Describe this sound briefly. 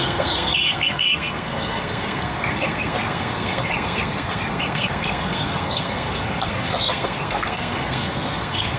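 Greylag goslings peeping: many short, high, rising chirps, one after another, over a steady background hiss.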